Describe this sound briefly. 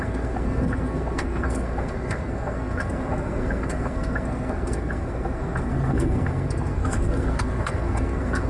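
Scania R440 truck's six-cylinder diesel engine droning steadily, heard inside the cab.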